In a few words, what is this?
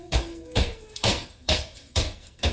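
stirring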